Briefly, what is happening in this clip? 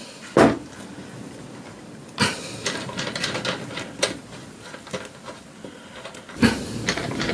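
Hand handling of small metal ball-screw parts.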